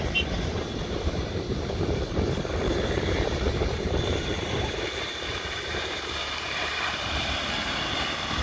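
A four-wheel-drive engine running steadily, with wind rumbling on the microphone.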